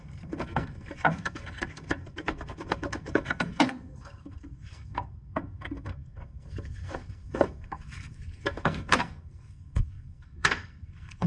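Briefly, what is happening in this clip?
Long screwdriver working screws out of the engine tin, with many irregular small metallic clicks, scrapes and knocks as the tool turns and the parts are handled.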